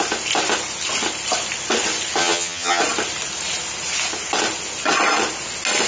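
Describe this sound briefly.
A metal ladle stirring and scraping spinach and gongura leaves in a hot oiled kadai, with irregular clinks and scrapes over a steady frying sizzle. The leaves are being fried until no moisture is left in them.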